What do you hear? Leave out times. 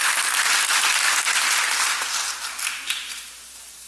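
An audience applauding in a large auditorium.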